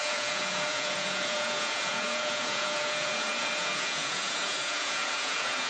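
High-speed spindle of a rotary-axis CNC router carving a wooden column: a steady motor whine over a continuous rush of cutting noise, with no breaks.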